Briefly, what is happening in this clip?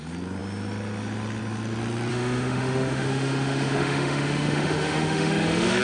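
Gyrocopter's engine and propeller running.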